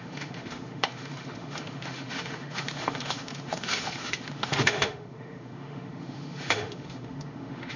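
Plastic wrap on a tray of raw chicken breasts crinkling and tearing as it is opened, with sharp knocks against a ceramic plate, the loudest about five seconds in and another near seven seconds.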